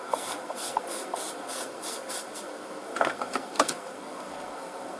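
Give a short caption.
Soldering iron tip being wiped in a brass wool cleaner.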